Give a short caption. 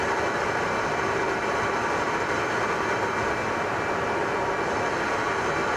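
Steady aircraft engine drone: an even rushing noise with several steady high tones over it, unchanging throughout.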